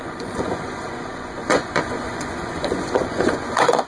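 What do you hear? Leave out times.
About half a dozen sharp knocks and clacks of hard plastic as a Little Tikes Cozy Coupe ride-on toy car is handled and bumped.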